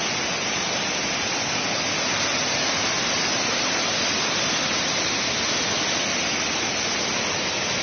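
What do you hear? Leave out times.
Elephant Falls' white water rushing steadily over rocks, an even hiss that runs on without a break.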